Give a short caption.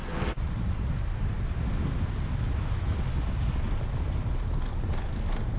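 A vehicle driving on a dirt road: a steady low rumble of road and wind noise.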